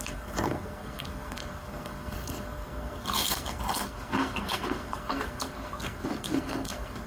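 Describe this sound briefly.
Close-miked mouth sounds of a person eating balut and crispy fried chicken skin: chewing and biting, with scattered sharp crunches.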